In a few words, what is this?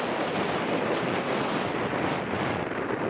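wind noise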